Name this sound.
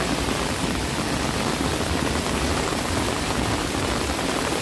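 rain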